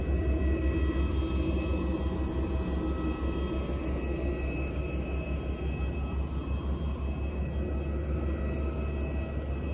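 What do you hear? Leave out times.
Airport apron noise dominated by a jet airliner's turbine: a steady low rumble under a high whine made of several steady tones.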